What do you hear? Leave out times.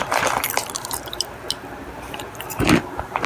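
Nuts being chewed, crunching loudly.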